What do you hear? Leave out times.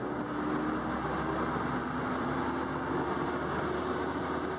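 Interior of a Jelcz 120MM/2 city bus.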